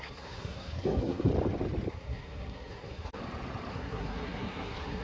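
Road traffic: a car engine running close by, with a low steady rumble, a louder swell about half a second in, and a steady hum in the second half.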